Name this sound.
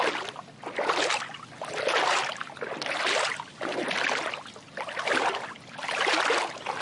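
water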